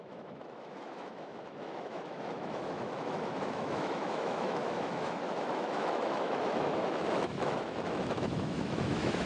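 Wind blowing on the microphone together with surf washing onto a sand beach: an even noise that grows steadily louder and flutters with the gusts.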